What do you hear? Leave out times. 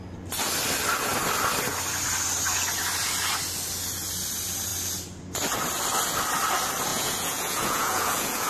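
Hypertherm Powermax85 air plasma torch cutting 10-gauge steel at 45 amps with FineCut consumables.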